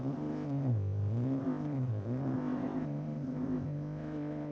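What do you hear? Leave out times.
YCF SM 150 pit bike's single-cylinder engine at race pace, heard close up from on board: the revs climb and fall again and again through gear changes and braking for corners.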